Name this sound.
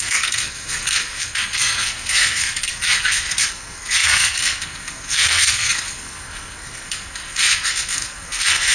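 trampoline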